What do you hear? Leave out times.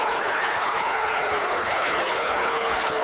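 Basketball being dribbled on a hardwood gym floor during live play, with spectators' and players' voices throughout. The sound rings in a large hall.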